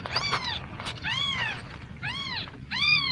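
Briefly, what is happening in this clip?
Newborn kittens mewing.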